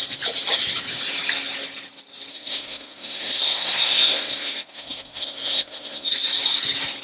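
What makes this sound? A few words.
liquid pouring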